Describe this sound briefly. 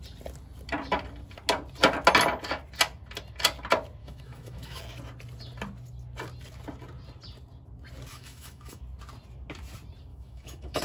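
Irregular knocks and clatter of parts and tools being handled while the front module assembly of an electric car's traction battery pack is fitted. The knocks come in bunches.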